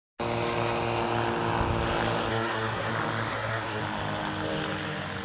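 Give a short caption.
Quicksilver MX ultralight's two-stroke engine and pusher propeller running.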